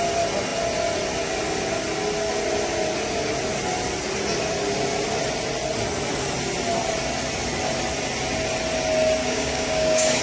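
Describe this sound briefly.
Vertical hydraulic baler's motor and pump running steadily with a whine while the bale is held under compression.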